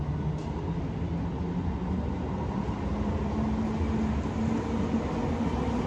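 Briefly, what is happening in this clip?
JR East 251 series electric express train pulling out and accelerating past.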